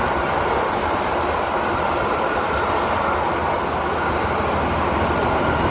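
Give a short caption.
Steam-hauled passenger train approaching and passing at speed.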